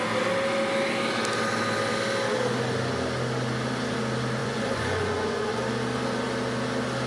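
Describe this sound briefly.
Car ferry's engines droning steadily under a loud rush of noise on deck.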